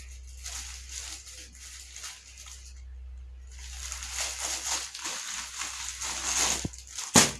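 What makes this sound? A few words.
plastic packaging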